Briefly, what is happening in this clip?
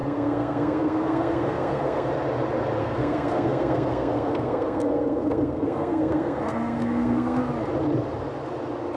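In-cabin road and engine noise of a minivan driving at night, sped up to triple speed.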